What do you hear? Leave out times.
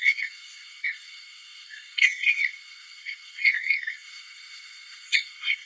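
Gray catbird singing: a long, rambling run of short, varied phrases, one after another with brief pauses between them.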